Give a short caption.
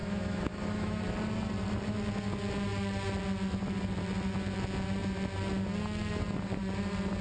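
DJI Flame Wheel F550 hexacopter's brushless motors and propellers in flight, a steady buzzing hum heard from the camera on board, its pitch wavering a little as the craft manoeuvres.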